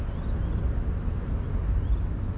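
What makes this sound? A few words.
drone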